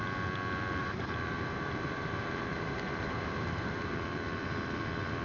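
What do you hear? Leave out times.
Honda CB150R's single-cylinder engine at full throttle through an aftermarket WRX R2 exhaust.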